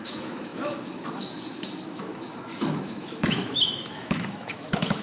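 Basketball bouncing on a concrete court, several dull thumps, mixed with short high sneaker squeaks as players cut and stop.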